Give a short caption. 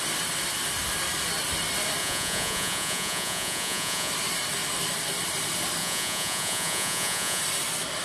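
Large sawmill band saw running steadily while banyan wood is fed through it: a constant high whine over a dense hiss, without pause.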